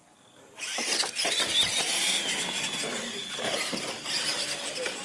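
Radio-controlled monster truck racing on a concrete floor, starting suddenly about a second in: the electric drive whines, the tyres scrub, and there are sharp knocks as a truck climbs and bangs over a ramp.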